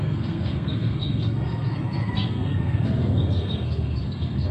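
Small birds chirping in short high notes, many times over, above a steady low background rumble.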